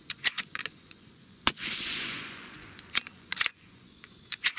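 Two suppressed rifle shots from a Sig Cross bolt-action in 6.5 Creedmoor, about four seconds apart, each trailing off in a fading hiss. Short sharp clicks of the bolt being worked fall between them.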